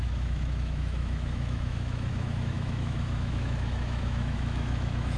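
A vehicle engine idling steadily, with a low even hum.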